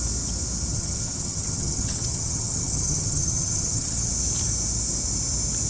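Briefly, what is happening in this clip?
Steady outdoor background: an even high-pitched hiss over a low rumble, unchanging throughout, with no clear calls or knocks from the animals.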